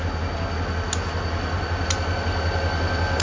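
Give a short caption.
A slow freight train of flatcars rolling past, the wheels clicking at even intervals over the rail joints.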